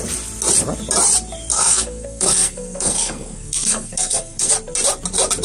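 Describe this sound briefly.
A cooking utensil stirring and scraping chicken adobo in a sizzling pan of soy sauce and sugar.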